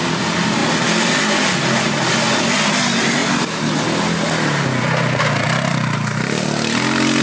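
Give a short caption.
Racing quad bike engines revving hard and easing off over and over, the pitch rising and falling.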